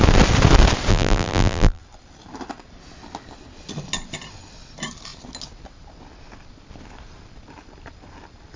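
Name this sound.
spoon and bowl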